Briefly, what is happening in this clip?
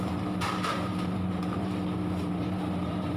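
Steady mechanical hum of kitchen equipment with a constant low drone.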